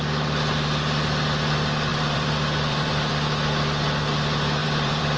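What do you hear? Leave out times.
Boat engine running at a steady pitch under way, with water rushing and splashing past the hull.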